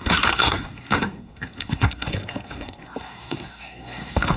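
Clear plastic insert tray of a trading-card collection box being handled and pried at, with crackling clicks that are busiest in the first second. Scattered light clicks follow, then a sharper tap near the end.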